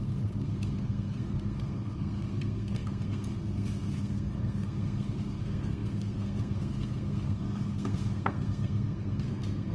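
Steady low machine hum, with light clicks of a knife against a plastic cutting board as a salmon fillet is cut into portions; one sharper click about eight and a half seconds in.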